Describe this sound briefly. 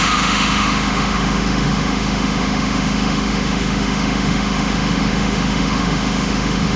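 A handheld electric power tool working a log.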